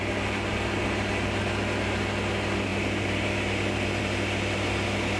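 Cabinet table saw running steadily with its blade spinning free as it is raised up through the crosscut sled, a dust extractor running with it: a steady hum with a hiss above it.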